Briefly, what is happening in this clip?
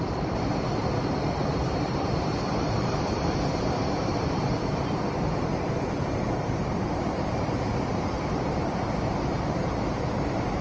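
Steady in-flight cabin noise of a Boeing 787-9 jet airliner: engine rumble and the rush of air past the fuselage, heard inside the cabin.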